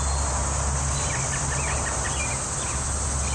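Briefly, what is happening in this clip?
Insects chirring steadily, a continuous high-pitched buzz.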